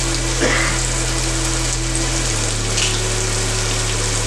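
Chopped sausage and onion sizzling steadily in hot fat in a frying pan, with a couple of small pops.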